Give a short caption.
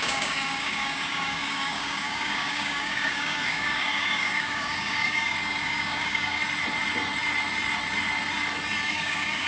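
Portable battery-powered USB bottle blender running with water inside, a steady motor whine with the blades churning the water.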